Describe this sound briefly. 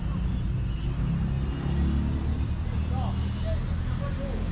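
Road traffic noise.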